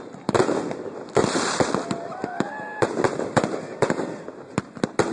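Aerial fireworks shells bursting in quick, irregular succession: a dozen or so sharp bangs, with crackling between them that swells around one and a half seconds in.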